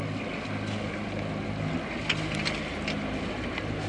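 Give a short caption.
Sailing yacht's inboard engine running steadily as the boat motors along with its sails furled: a low, even hum.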